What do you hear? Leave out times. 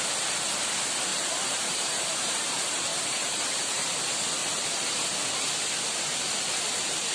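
Small waterfall cascading over rock boulders, heard close up: a steady, loud rush of falling and splashing water.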